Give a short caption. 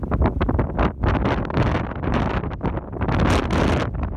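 Strong wind buffeting the camera's microphone in gusts, a loud rumbling noise that rises and falls throughout.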